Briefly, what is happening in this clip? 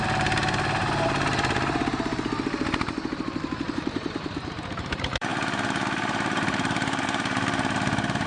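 Kubota RT120 power tiller's single-cylinder diesel engine running steadily under load as the tiller pulls a loaded trailer through mud, growing louder as it comes closer.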